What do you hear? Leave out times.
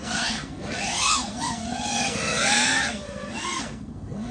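Brushless motors and propellers of a 5-inch FPV freestyle quadcopter, recorded on its onboard GoPro. The whine rises and falls in pitch with the throttle.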